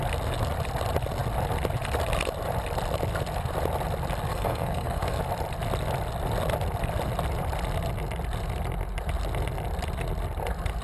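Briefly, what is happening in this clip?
Steady wind rumble buffeting a bike-mounted camera's microphone while a road bicycle rolls along, with a constant rush of tyre noise from the tarmac under it.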